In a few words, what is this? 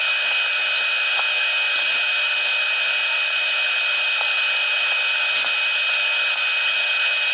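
hot air gun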